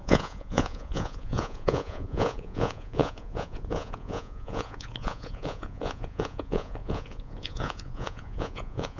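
Close-miked chewing of a mouthful of fish roe: a rapid, uneven run of small crackling pops and crunches.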